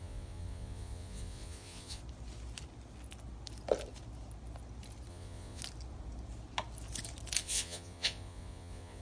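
Stainless steel watch bracelet clicking as it is handled and turned over in the hand: a single sharp click about four seconds in and a quick run of clicks near the end, over a low steady hum.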